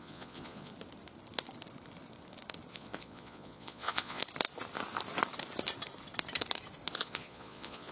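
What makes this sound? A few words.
campfire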